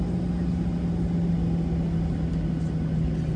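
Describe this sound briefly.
Cabin noise inside a Boeing 737-700 taxiing: a steady low rumble of the engines and rolling gear.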